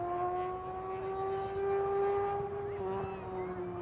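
A steady motor drone whose pitch rises slowly and then eases down again after about three seconds.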